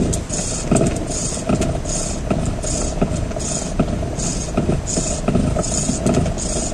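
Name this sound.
cat and kittens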